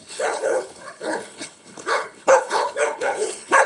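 Half-grown puppies barking and yipping, a string of short, separate barks.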